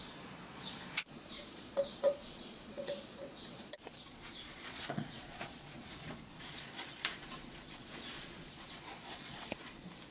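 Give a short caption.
Rustling and handling noise close to the microphone, with scattered small clicks and knocks, as hands work over a plastic baby doll and its cloth carrier.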